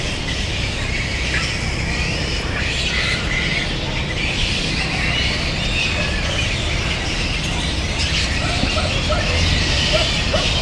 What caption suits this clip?
Soundscapes > Urban
Hundreds of flying foxes (acerodon jubatus) at Puerto Galera. (take 3) I made this recording at dusk, in Puerto Galera (Oriental Mindoro, Philippines) while hundreds (maybe thousands ?) flying foxes were screaming and started to fly. In the background, one can hear the noise and hum from the town. Recorded in July 2025 with a Zoom H5studio (built-in XY microphones). Fade in/out applied in Audacity.